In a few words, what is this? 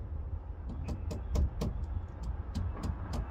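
ratchet spanner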